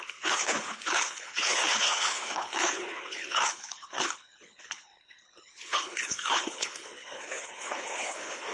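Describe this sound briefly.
Crunching and chewing of shaved ice coated in matcha powder, picked up close to a clip-on microphone: irregular crisp crunches.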